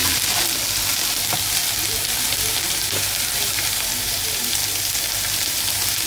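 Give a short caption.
Food frying and sizzling in a non-stick pan, stirred with a spatula, with scattered light clicks and scrapes of the spatula against the pan.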